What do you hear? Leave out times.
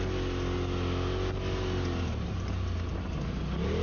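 Off-road buggy engine running under load as it drives, its pitch rising and falling again and again over a steady low rumble.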